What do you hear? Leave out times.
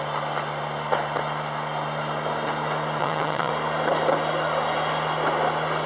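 Miniature railway train running along its track: a steady engine drone from the DA-outline locomotive under a continuous rumble of wheels on rail, with occasional faint clicks.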